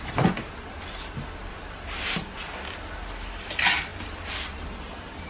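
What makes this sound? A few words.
vegetable peeler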